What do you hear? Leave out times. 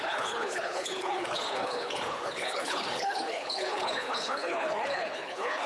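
Basketball being dribbled on a hardwood gym floor during play, under a steady din of many overlapping voices from spectators and players echoing in the gymnasium.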